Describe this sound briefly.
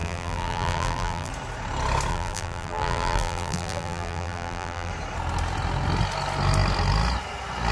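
Farm tractor's diesel engine working under load as it pushes earth with a front dozer blade.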